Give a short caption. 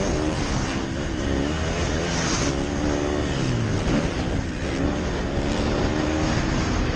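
Motocross bike's engine heard from on board, revving up and dropping back again and again as the rider accelerates, shifts and brakes through the corners, over a constant rush of wind and track noise.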